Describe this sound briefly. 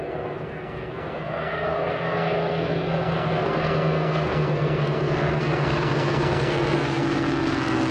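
Propeller fighters passing low in formation, engines droning.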